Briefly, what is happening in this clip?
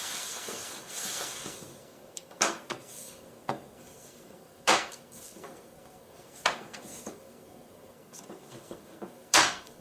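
Plastic bottom cover of an HP 17.3-inch laptop being pressed back onto the chassis: about ten sharp, irregularly spaced clicks as its clips snap into place around the edges.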